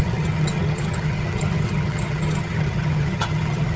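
A steady low hum, with a few faint light clicks as small pieces of ginger are cut and dropped into a steel mixer jar of soaked chana dal.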